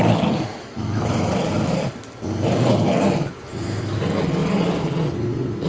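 Dogs growling in play during a tug of war over a stuffed toy: four rough, low growls of a second or more each, with short breaks between them.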